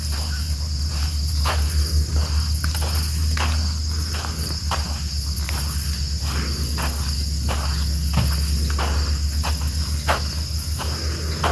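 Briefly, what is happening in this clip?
Insects chirring steadily in the background, with faint, scattered thuds of a pony's hooves trotting on a sand arena.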